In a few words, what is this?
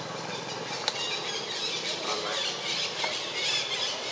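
monkey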